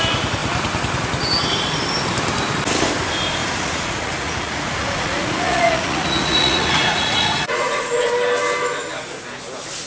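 Road traffic noise with a vehicle horn sounding at the start and a few shorter horn toots later. About seven and a half seconds in, the traffic noise drops away suddenly.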